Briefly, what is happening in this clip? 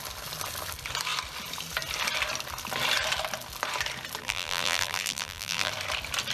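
Mussels and clams sizzling in hot olive oil in a stone-coated pan, stirred with a wooden spoon so the shells click and clatter against each other and the pan. They are being cooked so that the shells open.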